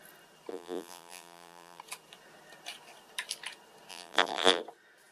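Small hard plastic items being handled and set down on a workbench: scattered clicks and taps, with a louder double clatter about four seconds in.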